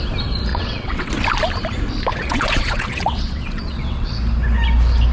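Water splashing and sloshing as a hooked carp thrashes at the rocky edge of the creek and is drawn in by hand, with a scatter of short splashes in the middle and a low rumble rising near the end.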